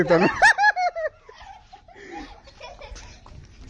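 Loud, high-pitched laughter in quick repeated bursts during the first second or so, then quieter giggles and voices.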